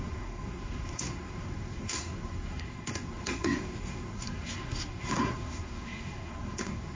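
Scattered sharp clicks and taps of small hand tools on a phone, about six spread over several seconds with the loudest about halfway through, over a low steady hum.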